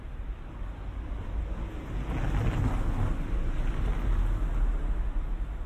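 A vehicle passing along the street: tyre and road noise swells to a peak about halfway through, then eases, over a steady low rumble of wind on the microphone.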